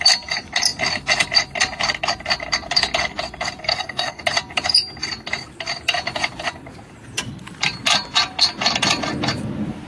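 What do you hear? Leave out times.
Lug nuts being threaded onto wheel studs, a run of rapid metallic clicks with a ringing tone.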